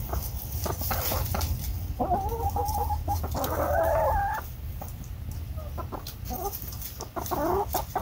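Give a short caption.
Backyard hens clucking and giving short murmuring calls while they peck at grapes, with many small tapping pecks throughout.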